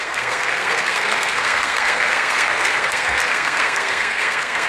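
Audience applauding, building in at the start, holding steady and thinning out near the end.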